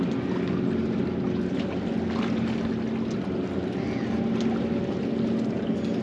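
Steady low hum of a boat engine running, over wind and water noise around a small boat.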